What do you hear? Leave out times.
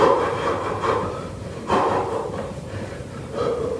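A man breathing hard during an intense workout interval.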